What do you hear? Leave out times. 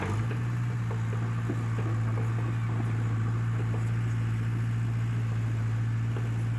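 Komatsu mini excavator's diesel engine running at a steady drone as the machine tracks downhill. A few sharp knocks cut through it.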